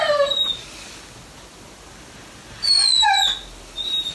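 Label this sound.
dog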